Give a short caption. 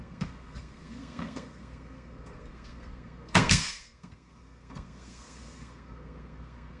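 Wooden sliding barn door being handled on its rail.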